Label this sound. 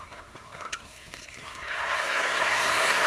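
boiling liquid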